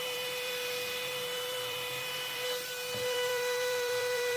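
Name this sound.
heat gun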